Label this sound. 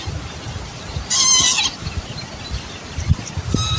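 lapwing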